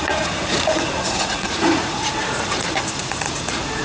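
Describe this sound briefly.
Irregular sharp ticks and taps over a low steady hum.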